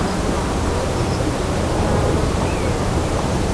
Tournedos-sur-Seine, France - Warbler
In a very quiet ambience, a warbler is singing and a dog is passing by on the pathway.